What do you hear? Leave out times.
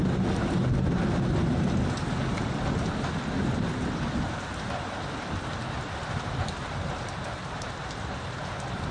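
Steady rain falling.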